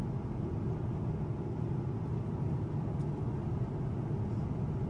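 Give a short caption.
Steady, low rumbling cabin noise of a Boeing 787-9 airliner in cruise: the constant rush of airflow and engine noise heard from an economy seat.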